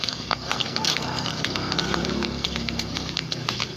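Footsteps in sandals on a dirt footpath, an irregular run of taps and scuffs several times a second, over a steady high-pitched drone in the background.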